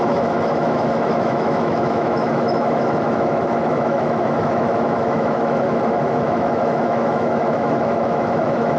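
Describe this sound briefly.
Milling machine running with a steady, even hum, its boring bar boring out the valve port bowls of a Cummins 5.9 cylinder head.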